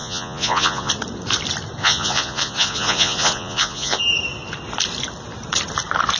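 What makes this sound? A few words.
water splashing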